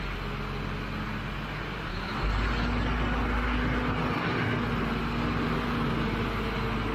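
Silage dump truck's diesel engine running, then about two seconds in it speeds up and holds a steady higher pitch as the hydraulic hoist raises the box, with the rush of chopped silage sliding out onto the pile.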